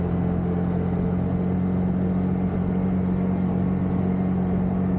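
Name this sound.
scooter engine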